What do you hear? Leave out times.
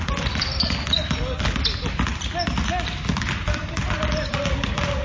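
Several basketballs being dribbled at once on a wooden gym floor: a dense, irregular patter of bounces that goes on without a break.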